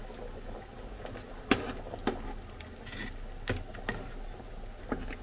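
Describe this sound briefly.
Metal spoon stirring a thick wheat-and-bean soup in a large metal pot: irregular scrapes and clinks of the spoon against the pot.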